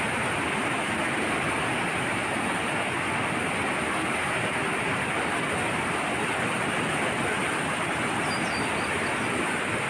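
Floodwater of the Cauvery River pouring over a concrete weir and churning below it: a loud, steady rushing of water.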